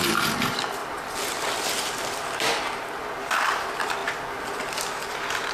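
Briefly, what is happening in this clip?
Small boxes of bolt hardware being handled on a workbench: faint rustling.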